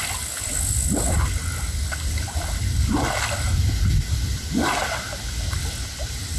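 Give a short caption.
A person swimming in a lake, arm strokes splashing the water again and again at an uneven pace, with occasional low rumbles.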